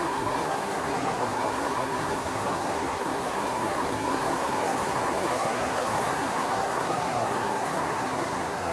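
Heavy rain falling steadily: a dense, even hiss.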